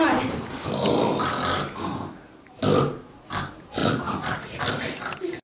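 Children's voices making loud grunting vocal noises in several short bursts, not clear words, with the sound cutting off abruptly near the end.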